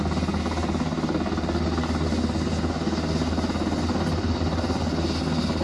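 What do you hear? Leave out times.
Helicopter running at close range.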